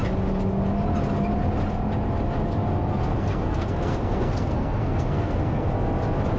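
Rally car engine running hard under load as the car accelerates, heard from inside the cabin along with dense tyre and road noise and a few sharp ticks.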